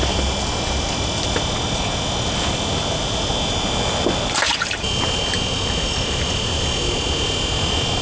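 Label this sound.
fishing tackle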